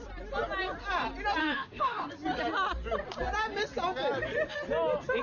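Speech only: people talking loudly, voices overlapping in lively group chatter.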